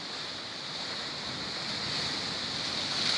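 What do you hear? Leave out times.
Heavy surf from a rough sea breaking over a rocky shore.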